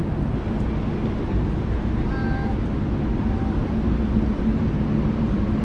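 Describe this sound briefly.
Steady low rumble of city traffic with a constant low mechanical hum.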